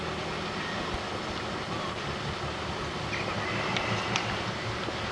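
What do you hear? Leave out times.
Steady outdoor background noise.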